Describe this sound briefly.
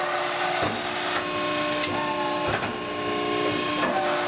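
Cincinnati 135-ton hydraulic press brake running under power.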